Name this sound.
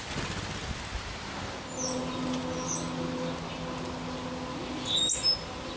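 bird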